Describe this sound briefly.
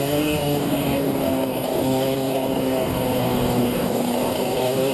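Rotax Max 125cc single-cylinder two-stroke kart engine at racing speed, its pitch climbing as it revs out along the straights and dropping each time the driver lifts and brakes for a corner, over and over through a lap.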